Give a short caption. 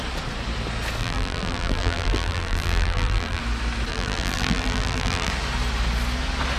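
Jeep Wrangler Rubicon's engine running steadily at low revs as the Jeep crawls up a rock slab, with a strong low rumble.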